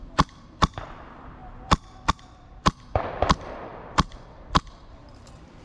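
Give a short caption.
Airsoft guns firing single shots: about eleven sharp cracks at uneven intervals.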